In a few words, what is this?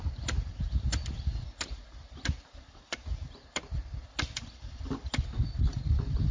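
machete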